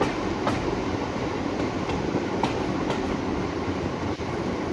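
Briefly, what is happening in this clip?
Passenger carriage running along the track, a steady running noise with wheels clicking over rail joints at irregular intervals, heard from a carriage window.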